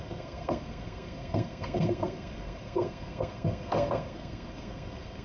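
Handling knocks from the metal chassis of a Behringer Ultragain Pro MIC2200 rack preamp as it is turned around and set back down on a rubber mat: a scatter of about ten short clunks, the loudest a little past halfway.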